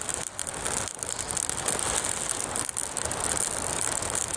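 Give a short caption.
Birch bark and fine wood shavings crackling and popping as they burn in a small tinder bundle.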